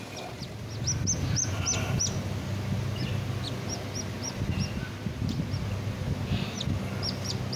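Newly hatching chicken chick peeping from inside its broken-open egg: short high peeps in quick runs, the loudest a second or two in and again near the end.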